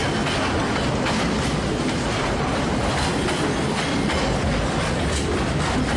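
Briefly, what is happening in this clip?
Freight train of container flat wagons rolling past at close range, steel wheels clicking over the rail joints amid a steady, loud running noise.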